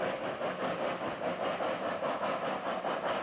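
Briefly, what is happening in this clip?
Rack-railway steam tank locomotive working hard as it pushes its coach up the grade, its exhaust making a fast, even chuffing that keeps up steadily throughout.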